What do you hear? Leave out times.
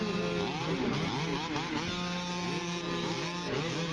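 Several 1/5-scale gas-powered RC short-course trucks racing, their small two-stroke engines revving up and down, many engine whines overlapping as they accelerate and slow for turns.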